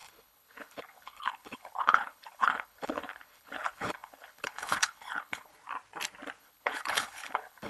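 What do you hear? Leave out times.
Hard ice cubes made of tap water being bitten and chewed.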